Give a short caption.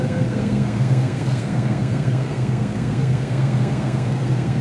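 MTR M-train electric metro train pulling out of the station and running away along the track behind platform screen doors, with a steady low hum and rolling noise.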